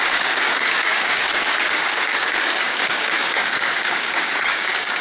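Audience applauding: many hands clapping together, slowly fading away.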